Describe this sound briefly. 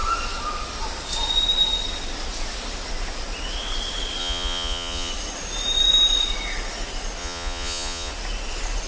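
A rainforest chorus of several birds calling.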